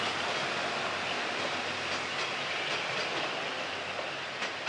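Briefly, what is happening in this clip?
Two-car Kiha 222 and Kiha 2005 diesel railcar train moving off and passing close by.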